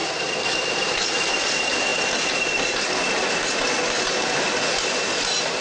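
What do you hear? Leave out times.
Class 20 diesel locomotive passing close by at the head of a coach train.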